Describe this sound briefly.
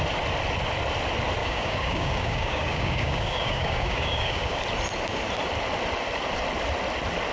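Shallow river water running steadily over pebbles, an even gentle burble.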